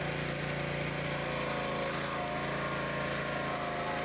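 Small gasoline engine of a Genesis hydraulic power unit, the pump that drives Jaws of Life rescue tools, running steadily, with a slight shift in its higher note a little after the middle.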